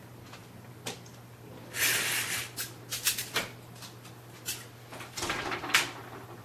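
A person coming into a room through a door: a rustling burst about two seconds in, then scattered clicks and knocks, including a wall light switch flicked about three and a half seconds in, and a sharp click near the end, all over a low steady hum.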